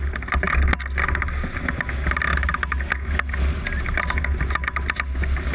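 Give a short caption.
Airflow buffeting the microphone of a camera mounted on a hang glider in flight: a steady low rumble with constant crackling and flutter.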